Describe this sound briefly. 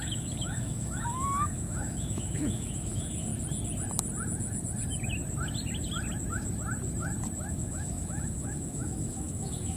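Outdoor ambience.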